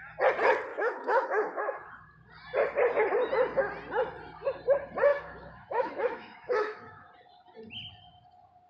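Dog barking and yipping during rough play, in three quick runs of barks.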